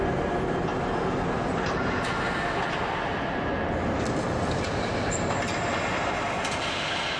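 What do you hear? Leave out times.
Car assembly plant noise: a steady mechanical din of machinery and conveyors, with scattered sharp clicks and clanks.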